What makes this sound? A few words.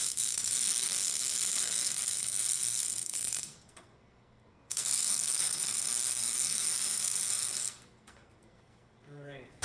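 welder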